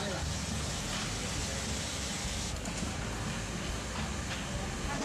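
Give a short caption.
Workroom ambience in a garment factory.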